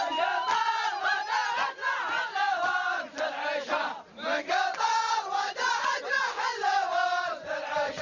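A crowd of men chanting loudly in unison, the traditional group chant for a dagger dance, with sharp beats in a steady rhythm under the voices. The chant drops briefly about four seconds in.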